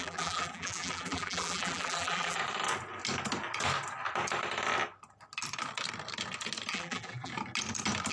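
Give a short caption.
Marbles rolling and clattering down a HABA wooden marble-run slope, knocking against wooden pegs and blocks and dropping through onto the track below, a dense stream of clicks and knocks.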